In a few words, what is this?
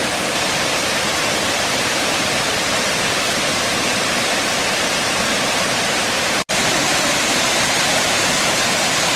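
waterfall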